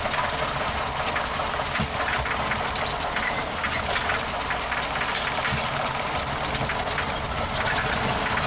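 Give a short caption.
1930 Ford Model A pickup's four-cylinder engine running, heard from inside the cab while driving slowly. It is loud because there is no air cleaner on the carburetor.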